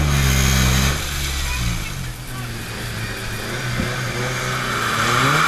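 Off-road 4x4 engines revving up and down, faint, as a mud-stuck vehicle is pulled out on a tow strap; a rushing hiss builds near the end.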